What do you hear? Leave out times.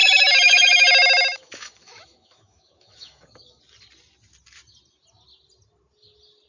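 Tailgate and parcel shelf of a 1997 Fiat Palio hatchback being handled.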